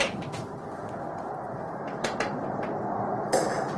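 Table utensils tapping and scraping against a glass tabletop and plates as bread rolls are cut and filled: a few sharp clicks in the first half-second, two more about two seconds in, and a short scraping rustle near the end, over steady room hiss.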